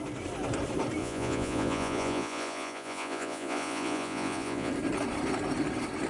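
Steam traction engines running, a steady mechanical clatter; a low rumble close by drops away about two seconds in.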